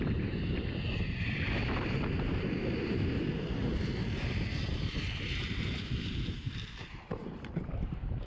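Wind buffeting the microphone: a steady, loud rumble with a fainter hiss above it, easing briefly about six and a half seconds in.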